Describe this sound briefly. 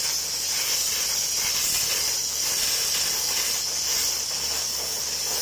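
Sandblasting nozzle blasting abrasive grit with compressed air, a steady unbroken hiss, stripping the zinc coating off metal plates. A low steady hum runs underneath.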